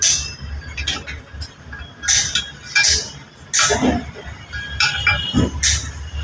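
Sharp metallic clinks and taps, about nine, irregularly around one a second, as steel parts are handled and fitted onto a car's front shock absorber strut.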